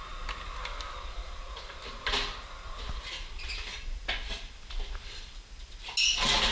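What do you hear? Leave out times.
Handling noise of construction work: scattered knocks and scrapes as tools and a stepladder are moved about, over a steady low rumble on the body-worn microphone.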